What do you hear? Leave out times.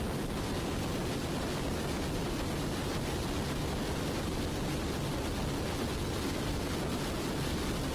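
Steady drone of a boat under way: engine hum with faint steady tones under a constant rush of water and wind noise, unchanging throughout.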